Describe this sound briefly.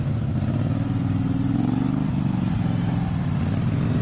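Small engine of a modified off-road lawn tractor revving up and down under load as it climbs over rocks, its pitch rising and falling repeatedly.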